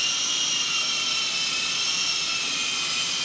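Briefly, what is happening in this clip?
Small RC helicopter flying: a steady high-pitched whine from its motor and rotor that wavers slightly in pitch.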